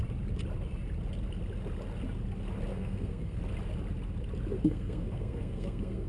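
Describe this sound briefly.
Tow vehicle's engine running at low speed as it backs a boat trailer down a launch ramp into the water: a steady low hum.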